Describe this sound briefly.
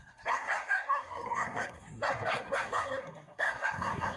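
A penned dog barking, yelping and howling again and again, with drawn-out rising-and-falling howls and a falling whine among shorter yelps.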